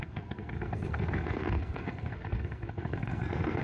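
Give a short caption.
Fireworks display going off: a dense, continuous run of bangs and crackling pops from aerial shells and low-level crackle effects.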